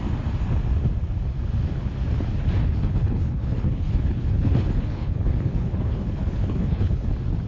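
Wind buffeting the microphone of a camera on a moving car: a dense, unsteady low rumble with road noise beneath it.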